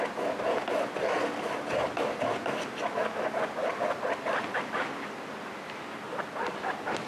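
Paintbrush scrubbing and dabbing acrylic paint onto stretched canvas: soft, irregular scratchy strokes that thin out about five and a half seconds in and pick up again near the end.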